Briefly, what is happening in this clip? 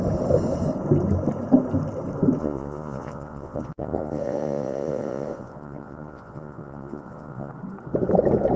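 Underwater sound picked up by the camera: muffled bubbling and gurgling that swells and fades.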